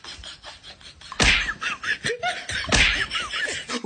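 Two loud smacks about a second and a half apart, the first about one and a half seconds in.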